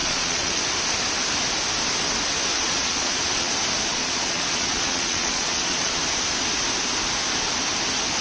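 Waterfall cascading over rock into a pool: a steady, unbroken rush of falling water.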